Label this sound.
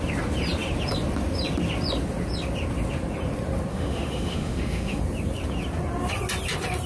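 chicken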